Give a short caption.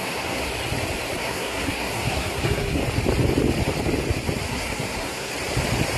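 Muddy floodwater running across a field in a steady rush.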